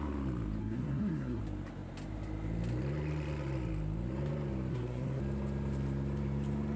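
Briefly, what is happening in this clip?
McLaren P1's 3.8-litre V8 running at low revs as the car creeps up a ramp into a transporter, the revs wavering gently.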